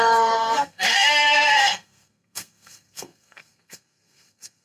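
Sheep bleating twice, two long calls one right after the other, followed by faint scattered scratches and rustles as chopped green forage is tossed about with a wooden stick.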